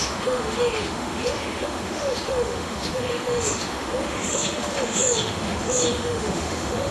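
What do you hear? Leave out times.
Wild birds calling.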